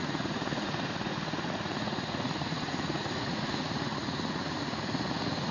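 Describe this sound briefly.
UH-72 Lakota helicopter turbines and rotor running on the ground, a steady engine whine with rotor beat.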